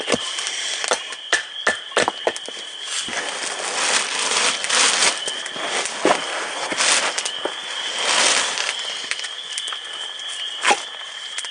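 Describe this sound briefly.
Kitchen knife chopping potatoes on a wooden block, a run of sharp knocks and clicks, over a crackling campfire.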